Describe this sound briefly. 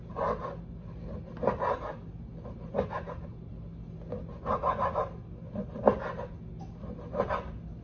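Chef's knife slicing through dry shredded kadayif (kataifi) dough onto a bamboo cutting board.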